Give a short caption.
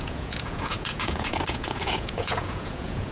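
Hands handling a battery pack and its cable.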